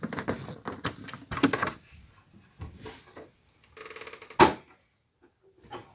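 Handling of a Philips reel-to-reel tape player's case as its lid cover is lifted off: scraping and rubbing with several sharp clicks, then a fast rattle followed by one sharp knock about four seconds in.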